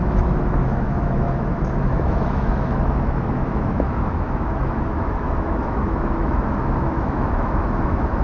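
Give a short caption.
Steady noise of distant road traffic, with faint drawn-out tones of passing vehicles slowly sliding in pitch.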